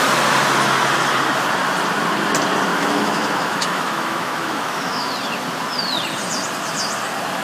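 Steady background traffic noise from passing road vehicles. About halfway through there are two short, high chirps falling in pitch, followed by a few fainter high chirps.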